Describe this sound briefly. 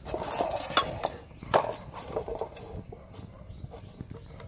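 Metal tongs clinking and scraping against a metal frying pan in a string of sharp knocks.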